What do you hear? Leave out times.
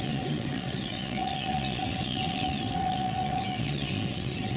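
Vintage electric streetcar rolling slowly on the track: a low rumble with a thin steady whine that comes and goes. Birds chirp over it in many short falling notes.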